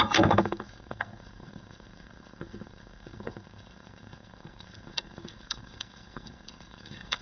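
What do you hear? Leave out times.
Bowfishing shot.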